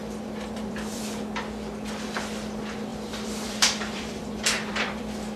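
Papers and small items being handled on a table: soft rustling with a few light knocks, the sharpest about three and a half seconds in, over a steady low hum.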